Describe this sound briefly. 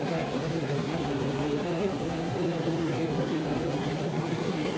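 Claas Jaguar forage harvester chopping corn silage with a JCB Fastrac tractor running alongside: a constant machine hum with several steady tones and no change in pace.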